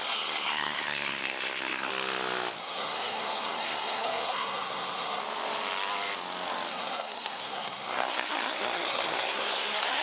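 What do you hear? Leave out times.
Several racing ATV engines running at high revs together, their pitches rising and falling as the quads accelerate and back off around the track.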